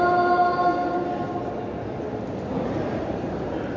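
A muezzin's voice over the mosque loudspeakers holding one long, steady note of the adhan, echoing in the hall and fading out about one and a half seconds in. After it comes the steady background noise of a crowd in the large hall.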